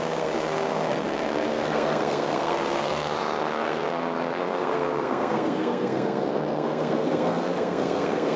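Several youth speedway motorcycle engines running together, their pitch rising and falling as they rev.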